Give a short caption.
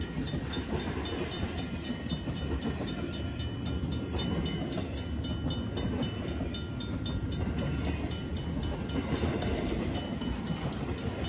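Empty BNSF freight cars rolling steadily past at close range, a continuous rumble of steel wheels on rail. A grade-crossing bell rings steadily over it.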